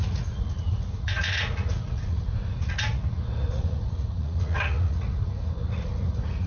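A steady low hum with three short metallic clinks or knocks spread over a few seconds, the loudest about one and a half seconds in.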